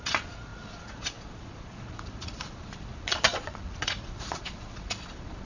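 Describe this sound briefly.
A hand hoe's blade chopping and scraping into soil.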